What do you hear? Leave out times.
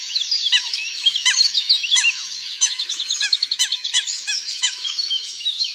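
Dense chorus of small songbirds chirping and trilling, high-pitched and busy throughout.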